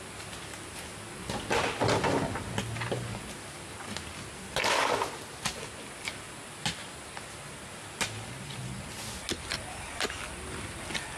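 Bamboo being chopped and handled with a blade: irregular sharp knocks, with two longer rasping bursts about one and a half and four and a half seconds in.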